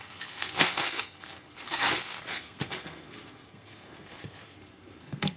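Clear plastic wrapping rustling and crinkling in short, irregular spells as a wooden craft tool is handled and taken out of its bag.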